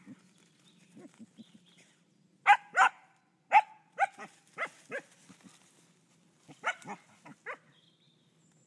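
A dog giving short, high barks in two quick runs, the first about two and a half seconds in and the second a few seconds later, as it plays with a stick in dry leaves.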